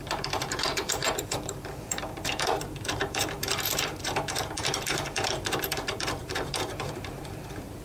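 Metal post clip being tightened by hand around a post: a run of small, irregular clicks and ticks as the bolt is turned and the clip is handled. The sharpest click comes just at the start, and the clicks thin out and stop near the end.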